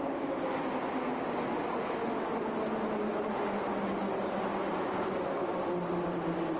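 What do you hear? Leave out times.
Moscow Metro train running on the rails and slowing down.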